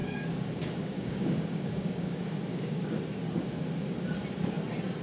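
Steady low rumble inside a Metra commuter train car as the train rolls slowly into the station, coming to a stop, with a faint brief high squeak about four and a half seconds in.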